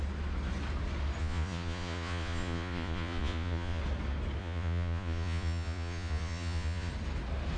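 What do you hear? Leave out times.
Norfolk Southern manifest freight train rolling steadily past, with a constant low rumble and the clickety-clack of car wheels over rail joints.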